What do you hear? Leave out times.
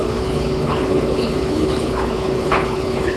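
Steady low machine hum in the room.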